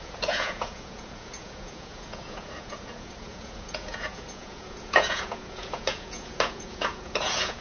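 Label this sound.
stirring spoon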